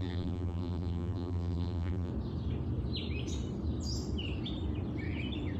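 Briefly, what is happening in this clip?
Songbirds chirping and calling in a dawn chorus.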